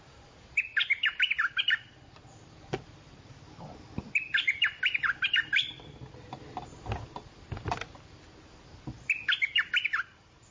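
Bulbul (merbah) calling in three bursts of quick, bubbling up-and-down notes a few seconds apart: a lure call for wild bulbuls. A few faint knocks fall between the bursts.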